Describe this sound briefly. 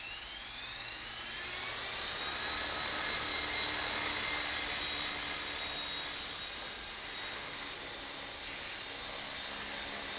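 Electric 450-size RC helicopter (a 450 Pro clone) spooling up.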